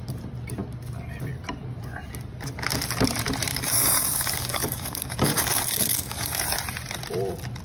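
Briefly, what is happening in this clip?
Spatulas stirring thick brownie batter in a glass mixing bowl: irregular scrapes and knocks of the spatulas against the glass, with three louder knocks, over a steady low hum.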